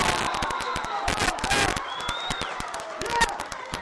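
Players shouting on an outdoor football pitch, with loud calls at the start, about halfway through and near the end, and many sharp knocks and clicks throughout.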